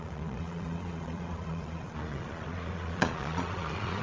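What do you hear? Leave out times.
Chicken pieces simmering in soy-sauce gravy in a frying pan, a steady sizzle over a low hum.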